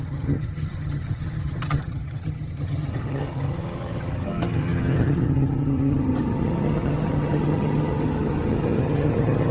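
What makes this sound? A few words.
outboard motor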